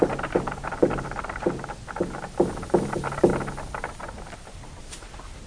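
Marker writing on a whiteboard: a run of short, irregular strokes a few tenths of a second apart, which thin out about three seconds in.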